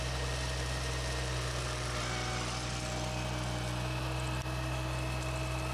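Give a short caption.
John Deere 750 compact tractor's three-cylinder diesel engine running steadily at an even speed.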